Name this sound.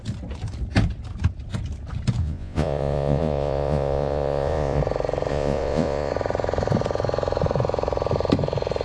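boat engine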